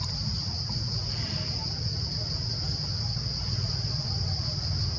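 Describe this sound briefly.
Steady, high-pitched drone of an insect chorus over a constant low rumble.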